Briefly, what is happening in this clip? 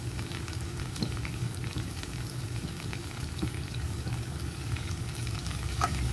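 Chopped onion, bell pepper and tomato sizzling gently in oil in a stainless steel kadai.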